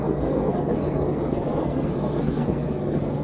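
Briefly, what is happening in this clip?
A boat's engine running with a steady low drone, mixed with wind buffeting the microphone and the wash of water.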